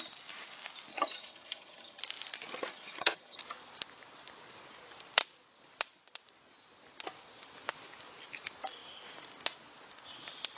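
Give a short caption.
Newly lit campfire of birch bark and dry twigs crackling as it catches, with many sharp, irregular pops and snaps.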